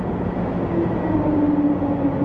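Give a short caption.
Tracked AAV-7A1 amphibious assault vehicles driving across a steel ship's deck: steady diesel engine noise with continuous clanking of the tracks.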